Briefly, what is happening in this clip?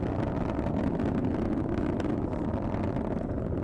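Falcon 9 rocket engines in flight: a steady low rumble with a faint crackle through it.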